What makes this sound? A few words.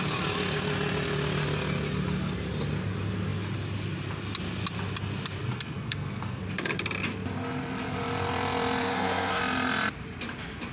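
vehicle engine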